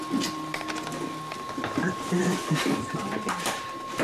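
Indistinct low voices and scattered light clicks and knocks from handling at an open refrigerator, over a steady high tone.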